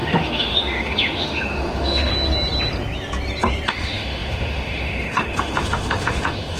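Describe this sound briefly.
Many small birds chirping busily, with scattered sharp clicks and knocks in between.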